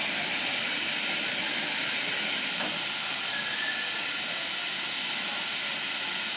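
Steam locomotive standing in the station, letting off steam in a steady, loud hiss.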